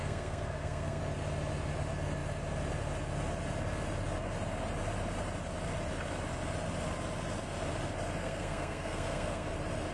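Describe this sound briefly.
Heavy snowblower's engine running steadily under load, a continuous loud machine drone with a steady low engine note.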